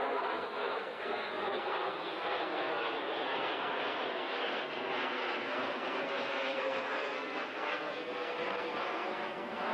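Two Embraer Phenom 100 light jets passing overhead in formation, their turbofan engines giving a steady, loud rushing jet noise with a faint steady tone in it.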